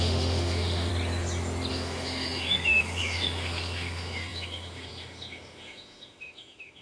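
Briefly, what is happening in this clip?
Background nature-sounds track.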